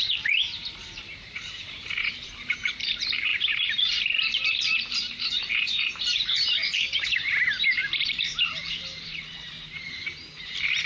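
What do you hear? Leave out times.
Birdsong: a dense chorus of many birds chirping and twittering at once.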